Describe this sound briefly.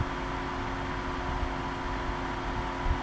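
Steady mechanical hum and hiss with a few constant pitches, unchanging throughout.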